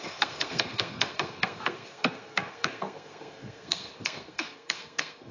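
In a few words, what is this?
hammer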